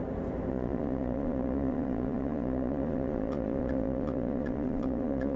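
A 2013 Ford F-150's 3.5-litre twin-turbo EcoBoost V6 cruising at highway speed, heard from inside the cab: a steady drone of engine and road noise with no stumble. It is running smoothly with no misfires on new spark plugs and coil boots.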